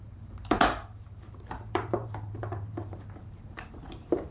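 Short clicks and knocks of a tractor's air cleaner housing and filter element being handled as the air filter is changed, with one louder clunk about a second in. A steady low hum runs underneath.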